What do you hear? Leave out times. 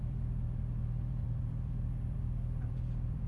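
A long freight train of covered hopper cars creeping through a grade crossing: a steady low rumble and hum.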